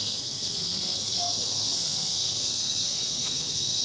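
Insects droning outdoors: a steady, high-pitched buzz that holds unchanged throughout.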